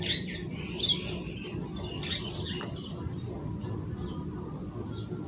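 Pet parakeet giving a handful of short, faint, high chirps and squeaks while being held and stroked.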